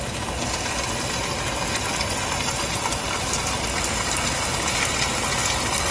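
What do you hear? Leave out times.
Raw chicken koftas (meatballs) being laid one by one into shallow oil in a frying pan, the oil sizzling softly as they start to brown. The sizzle slowly grows louder.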